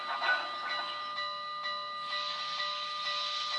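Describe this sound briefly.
Sound system of an MTH DCS HO-scale Southern Pacific 4-8-8-2 cab-forward steam locomotive model.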